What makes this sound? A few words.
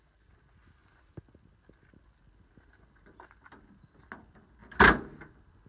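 van door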